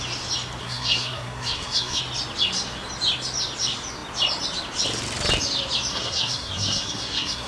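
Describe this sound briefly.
Ducklings feeding from a dish of dry mash: a dense, fast patter of small high clicks as their bills peck and rustle through the feed.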